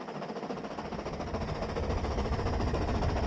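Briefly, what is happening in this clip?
Narrow-gauge steam locomotive approaching under way, its running noise growing steadily louder as it nears.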